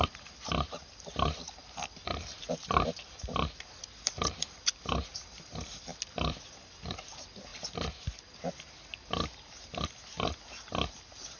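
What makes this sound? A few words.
pig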